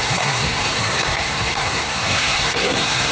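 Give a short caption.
Diced vegetables sautéing in hot olive oil in a pan, sizzling steadily, while a wooden spatula stirs them with scattered scrapes and light knocks against the pan.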